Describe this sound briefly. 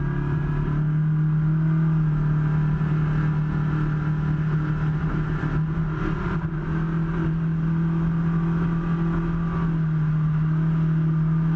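Superclass ski race boat's engine running flat out at racing speed, a loud steady drone.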